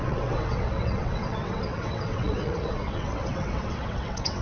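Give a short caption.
Outdoor rural ambience with faint distant birdsong, thin high chirps on a steady low background rumble.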